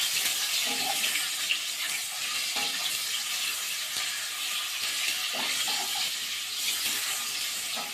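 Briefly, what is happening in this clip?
Whole boiled eggs sizzling in hot mustard oil with turmeric in a kadai, a steady frying hiss. Now and then there are faint scrapes and taps as a flat spatula turns them.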